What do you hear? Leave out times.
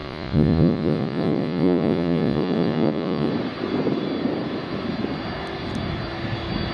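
Twin jet engines of a Boeing 767 airliner running as it lands and rolls along the runway: a steady high whine over the engine noise, which swells and fades several times.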